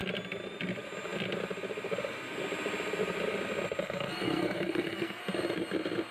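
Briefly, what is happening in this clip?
Electric mixer running steadily, its twin beaters whipping egg whites and lemon juice into a fine foam in a bowl.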